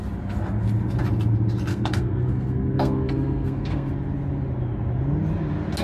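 Plastic clicks and knocks from a battery holder being snapped into a tankless propane water heater and its control knobs being turned, over a steady low motor hum that rises briefly in pitch near the end.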